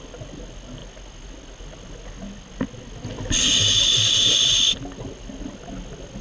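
Underwater: a burst of hissing air from a diver's breathing gear, about a second and a half long, a little past halfway, over a low murmur. One faint click comes shortly before it.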